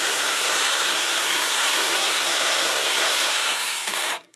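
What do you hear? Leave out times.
Makita 36V cordless electric chainsaw running flat out and cutting through a dense lodgepole pine log, its motor whine sagging in pitch under load.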